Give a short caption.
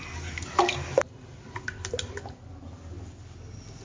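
Silicone spatula stirring tamarind and vinegar in a metal saucepan: wet sloshing and scraping, with scattered knocks of the spatula against the pan.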